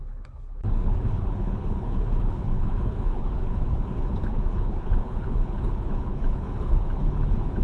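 Steady road and engine noise of a moving car heard from inside the cabin through a dashcam, a low rumble with some hiss that starts abruptly about a second in.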